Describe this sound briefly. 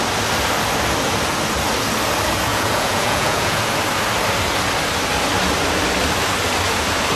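Several 00 gauge Tri-ang/Hornby model trains running at once on the layout: a steady, even whirring rumble of motors and wheels on the track.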